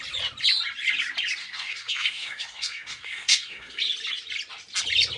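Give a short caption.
Pet budgerigars chattering and squawking in a near-continuous stream of warbles and chirps.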